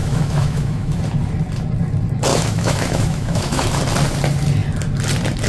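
Plastic crinkling and rustling as items are handled, getting louder about two seconds in.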